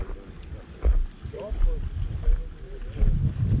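Wind buffeting the microphone in uneven low gusts, about a second in and again toward the end.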